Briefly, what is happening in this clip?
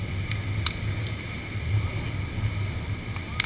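Steady low rumble of open beach ambience.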